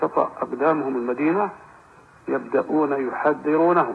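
A man speaking, most likely in Arabic, in two phrases with a short pause between, the voice thin and muffled as from an old recording.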